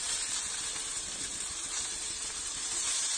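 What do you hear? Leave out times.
Sliced onions sizzling in a hot frying pan.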